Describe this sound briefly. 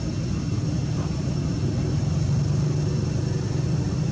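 Steady outdoor background noise.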